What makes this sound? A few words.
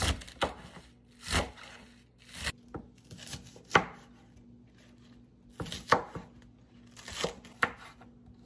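knife chopping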